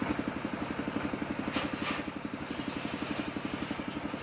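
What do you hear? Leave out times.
Homemade engine-driven circular saw bench running steadily while its large blade rips lengthwise through coconut-palm timber.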